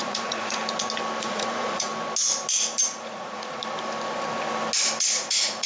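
Hammer tapping a drill bit used as a punch to drive the pin out of a brass door hinge, metal striking metal. Three sharp taps about two seconds in, a pause, then four more near the end, about three a second.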